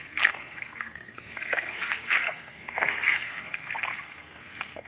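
Footsteps wading through shallow floodwater and wet grass: irregular sloshing and swishing splashes, bunched about half a second in, around two seconds and around three seconds.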